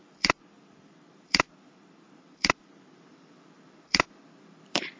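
Computer mouse button clicked five times, roughly a second apart. Each click is a sharp tick followed at once by a fainter one as the button is pressed and released, and the last click is softer.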